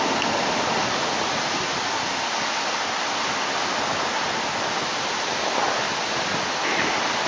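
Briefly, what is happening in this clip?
Steady rush of river water flowing and rippling around floating logs.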